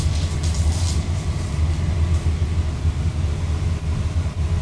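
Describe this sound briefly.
A steady low rumble with a hum.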